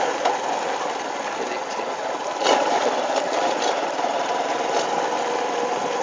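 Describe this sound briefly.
Motorcycle engine running steadily while under way.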